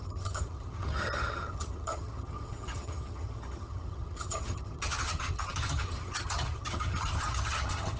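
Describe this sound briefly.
Typing on a computer keyboard: irregular runs of key clicks broken by short pauses.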